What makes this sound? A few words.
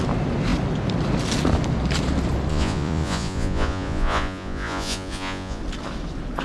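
footsteps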